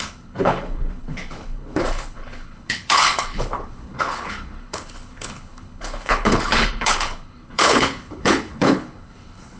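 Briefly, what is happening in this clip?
Metal Upper Deck hockey card tins being opened and handled: irregular sharp clanks and knocks as lids come off and tins are set down on a glass counter, with card packs pulled out and stacked.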